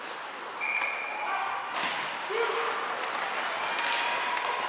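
Ice hockey game sounds: a steady hubbub of voices with shouts, broken by a few sharp knocks of sticks and puck, about two and four seconds in.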